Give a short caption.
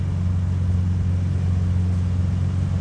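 Steady low rumble of city traffic at night.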